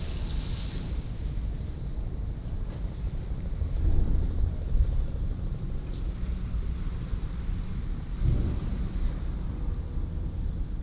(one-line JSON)
{"title": "龍門漁港, Huxi Township - Next to the pier", "date": "2014-10-21 10:25:00", "description": "Next to the pier", "latitude": "23.56", "longitude": "119.68", "altitude": "3", "timezone": "Asia/Taipei"}